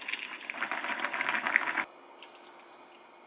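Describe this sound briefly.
Hot sujebi soup being ladled with a metal ladle into a wooden bowl: liquid pouring and splashing with small clicks and bubbles.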